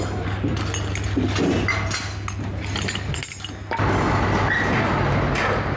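Metal clinking and clattering from loose steel parts and tools being handled during a fairground ride teardown. About four seconds in, it cuts abruptly to a louder steady din.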